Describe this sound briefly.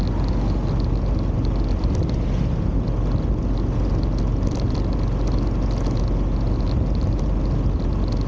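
Steady, loud rumble of wind and road noise from a moving vehicle, picked up on the camera's microphone, with a faint steady whine above it.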